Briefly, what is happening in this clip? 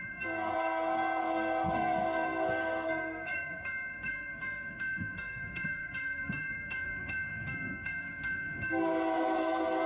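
Approaching BNSF diesel locomotive sounding its air horn in two long blasts.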